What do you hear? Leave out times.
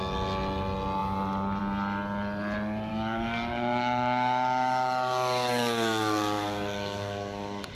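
The engine and propeller of a 35% scale Aeroworks Extra 260 radio-control aerobatic plane, running through a flight display with the engine note rising and falling.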